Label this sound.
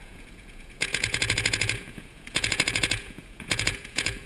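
paintball marker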